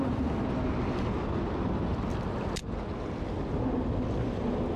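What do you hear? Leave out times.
Ocean surf washing on the beach, a steady rushing noise, with wind buffeting the microphone.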